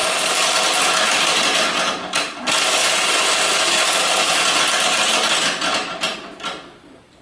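Delta 16-inch variable-speed scroll saw running with no blade fitted, its arm reciprocating with a fast, loud mechanical clatter. It cuts out briefly about two and a half seconds in, starts again, then dies away to near quiet near the end.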